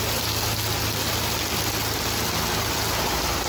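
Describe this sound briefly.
Heavy monsoon rain pouring down in a steady, even hiss, with a faint low hum underneath.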